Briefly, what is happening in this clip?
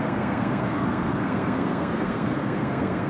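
Radio-controlled Yak aerobatic model plane in flight: the steady drone of its motor and propeller, swelling and fading as it passes back and forth overhead.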